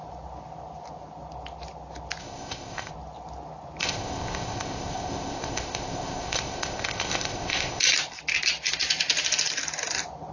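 Hard plastic cosmetic pot being handled and opened: a few faint taps, then a sharp click about seven and a half seconds in, followed by a quick run of rattling clicks for about two seconds that stops suddenly.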